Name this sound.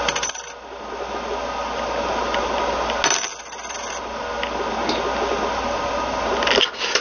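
coin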